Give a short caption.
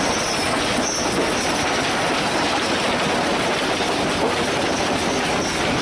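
Gipokombi RC 130 FDR mobile crusher running under load: concrete rubble clatters and rattles steadily across its vibrating steel feeder grate and into the crusher, with a continuous metallic grinding din.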